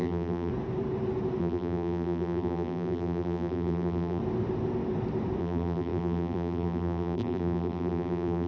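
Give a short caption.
Steady engine and road noise inside a moving truck's cab, with a constant hum.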